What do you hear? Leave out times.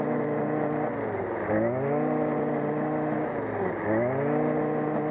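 Stihl FS 55 brush cutter's small two-stroke engine running at cutting speed with a nylon line head.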